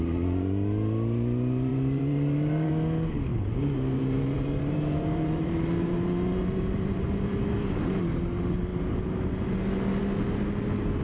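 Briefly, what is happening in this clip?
2015 Suzuki GSX-R1000's inline-four engine accelerating up through the gears.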